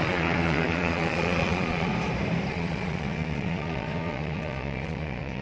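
Steady rumble of a motor vehicle engine with a hiss on top, easing off slightly over the seconds.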